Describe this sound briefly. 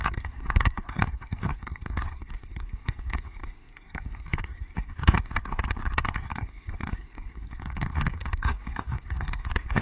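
Wind buffeting a mountain biker's helmet- or body-mounted camera microphone as the bike rolls over rocky dirt singletrack, with steady rattling and knocking from the bike and tyres on the stones.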